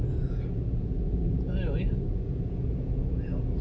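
Steady low rumble of a car on the move, heard from inside the cabin: engine and tyre noise on the road. A brief bit of voice comes about halfway through.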